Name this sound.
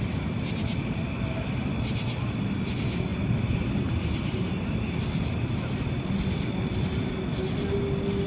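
insects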